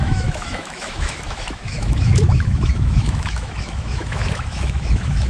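Wind buffeting the microphone in uneven gusts, over a water-and-outdoor background with many small scattered clicks and ticks.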